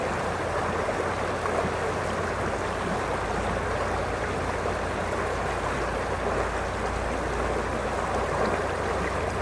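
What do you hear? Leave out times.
River water rushing steadily over a shallow rocky riffle: a continuous, even rush.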